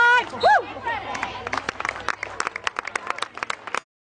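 Spectators on the sideline: a high-pitched yell at the start, then rapid hand clapping, several claps a second, for about three seconds.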